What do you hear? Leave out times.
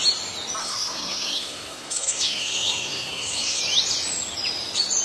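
Wild birds calling in a dense, overlapping chorus of quick downward-sweeping chirps and short trills.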